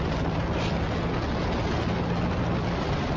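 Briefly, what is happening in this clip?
Motorcycle engine running at a steady cruise, a low even hum, under a constant rush of wind and road noise.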